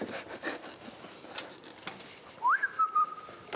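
A few light clicks and knocks of a hand tool at the wheel, then a person whistling near the end: one note that slides up and then holds steady for about a second.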